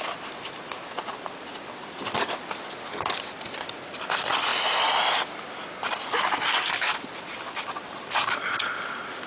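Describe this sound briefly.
Stiff painted card and paper rustling and tapping as it is handled while being hand-stitched with a needle and thread.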